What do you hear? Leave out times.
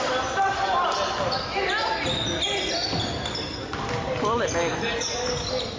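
A basketball being dribbled on a hardwood gym floor, with sneakers squeaking in short chirps and players and spectators calling out. It all echoes in a large gym.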